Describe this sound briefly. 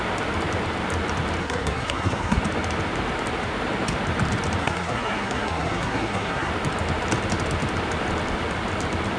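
Typing on a computer keyboard: a continuous run of quick key clicks over a steady hiss.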